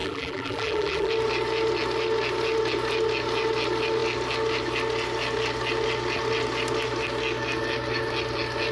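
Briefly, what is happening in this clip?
Hobart N50 stand mixer running steadily, its flat beater turning through stiff cookie dough: an even motor and gear hum with a fast, regular ticking over it.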